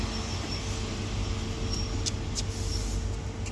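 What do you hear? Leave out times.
Diesel engine of a Class 43 HST power car running steadily as the train moves along the platform.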